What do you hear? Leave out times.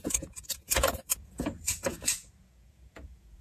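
Sharp plastic clicks and snaps from a PopSockets PopPuck fidget toy as its pucks are pushed, popped out and snapped back in.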